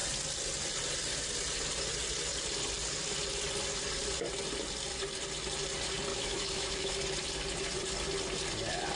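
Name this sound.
water tap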